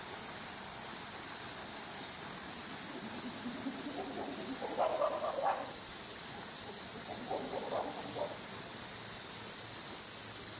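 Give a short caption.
Chorus of cicadas: a steady high-pitched buzz that shifts slightly in pitch now and then.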